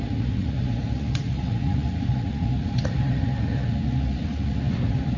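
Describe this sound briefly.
Scissors snipping open a leathery ball python egg: a few faint, irregularly spaced clicks over a steady low room hum.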